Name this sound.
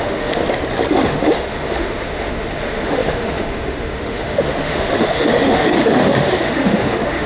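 sea waves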